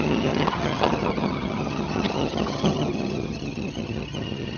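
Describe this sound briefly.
Vintage 1/10-scale Tamiya RC monster truck with a brushed 18-turn motor whining as it drives over gravel, the pitch wavering with the throttle and the tyres crunching.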